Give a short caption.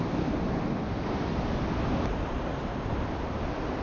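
Sea surf washing steadily, with wind buffeting the microphone.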